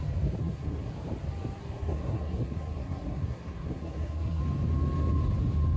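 Wind buffeting the microphone over the low rumble of motor yachts running at speed on open water, with a faint steady engine whine; it grows louder a little after the middle.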